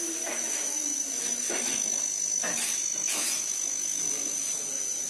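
A steady high-pitched whine with a faint hiss, and a few short soft rustles about two to three and a half seconds in.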